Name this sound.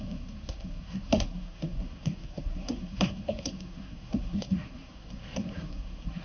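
computer keyboard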